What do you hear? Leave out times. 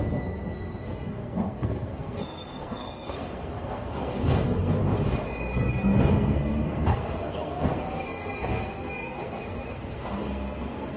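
Hong Kong double-decker electric tram running along its street tracks: a low rumble with clunks and clicks from the wheels on the rails, and brief high squeals of the wheels.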